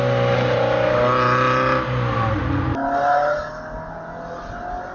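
MG TF's four-cylinder engine and exhaust under load as the car drives along the road, loud at first with the pitch dipping about one and a half seconds in. About two and a half seconds in it cuts to a quieter, steady engine drone heard from inside the open-top car.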